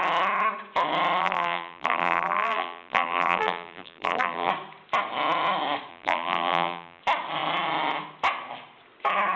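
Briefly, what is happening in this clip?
Jack Russell terrier growling in long bouts with short breaks between them, the growls bending up and down in pitch and rising into whines and yips: play growling while tugging at a toy.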